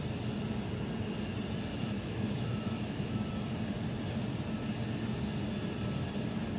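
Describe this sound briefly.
Steady low mechanical drone with an even hum, the running noise of a nearby power plant.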